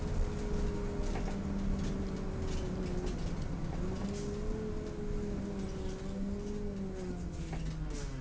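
Drivetrain howl of a 2009 Gillig Advantage transit bus (Cummins ISL diesel, Allison B400R transmission) under way, heard from inside the bus. The steady howl drifts slightly up and down in pitch with road speed and drops lower near the end, over engine and road noise.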